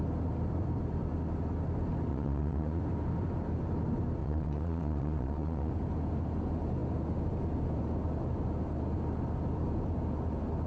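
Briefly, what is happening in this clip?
Steady low engine and tyre noise of a car driving at highway speed, heard from inside the cabin.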